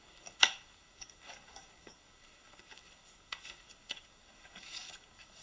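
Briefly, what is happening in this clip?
Scattered small clicks and taps of hands fitting a paper card gauge into the gap between a chainsaw's flywheel and ignition coil.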